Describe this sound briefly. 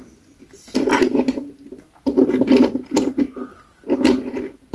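Small die-cast metal toy vehicles being handled on a wooden surface: picked up, set down and slid, in about half a dozen short bursts of scraping and clicking with quiet gaps between.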